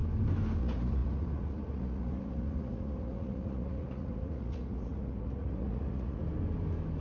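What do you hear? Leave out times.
Scania N230UD Enviro400 double-decker bus's five-cylinder diesel engine running under way, heard from inside the saloon.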